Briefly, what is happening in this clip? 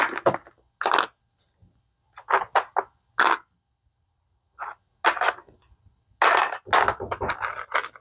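Clear plastic small-parts organizer trays being handled, opened and shut, making a run of irregular plastic clacks and rattles.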